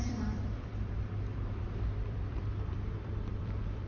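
Steady low rumble of ambience in a large, near-empty airport terminal hall. The end of a public-address announcement carries into the first half-second.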